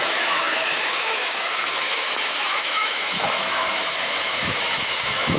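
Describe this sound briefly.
Steam locomotive Er797-86 arriving slowly, its steam hissing steadily and growing louder as it approaches, with a few low thumps from the running gear.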